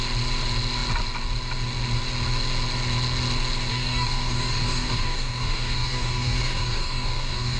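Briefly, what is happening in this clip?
Case IH 1455 XL tractor's turbocharged diesel engine through a straight-pipe exhaust, running steadily under throttle while driving.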